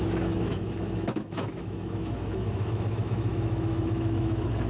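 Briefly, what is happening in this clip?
John Deere tractor's diesel engine running steadily, heard from inside the cab.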